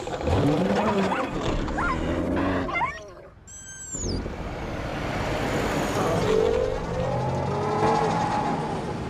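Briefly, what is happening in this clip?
Film sound mix of a monster pickup truck driving through traffic.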